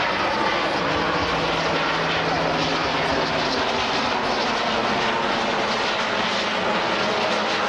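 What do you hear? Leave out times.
An F-16 fighter jet and an AH-64 Apache attack helicopter flying together overhead: loud, steady engine noise that shifts slowly in pitch as they pass.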